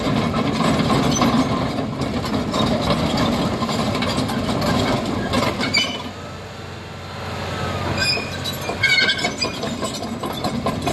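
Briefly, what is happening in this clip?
Caterpillar D6N LGP crawler dozer driving and turning on concrete: its six-cylinder diesel engine running, with the steel tracks clanking and squealing.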